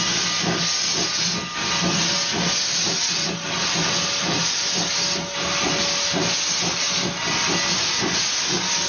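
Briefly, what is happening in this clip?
Steam locomotive running with a steady loud hiss of steam.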